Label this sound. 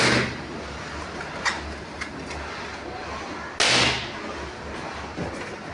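balloon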